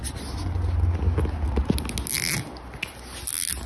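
A plastic zip tie being pulled tight around the front motor cable on an e-bike fork, its teeth ratcheting through the lock in two short rasps about a second apart, with small clicks of handling around them.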